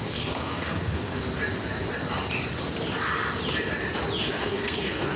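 Steady high-pitched insect chorus, several insects droning at once, with a few short downward-sliding bird chirps scattered over it.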